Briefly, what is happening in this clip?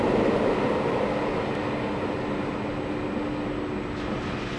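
Freight train of covered wagons rolling on a curved track, a steady rumble of wheels on rails that fades away as the last wagons pass.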